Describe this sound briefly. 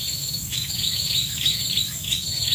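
Swamp-edge ambience.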